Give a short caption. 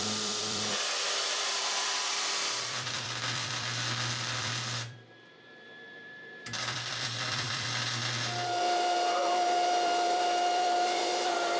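Hydraulic forging press and shop machinery running during a forge weld of a sword billet.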